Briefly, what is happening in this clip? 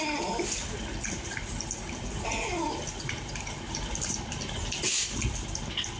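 Cat eating wet cat food from a plastic bowl: quick wet smacking and licking clicks.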